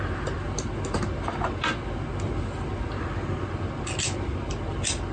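A scatter of small handling clicks, then two sharp clicks of a cigarette lighter being struck, a little under a second apart, as it catches and lights a cigarette.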